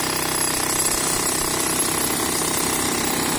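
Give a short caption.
Two corded electric demolition hammers chiselling into a reinforced concrete slab, running together in a continuous hammering din.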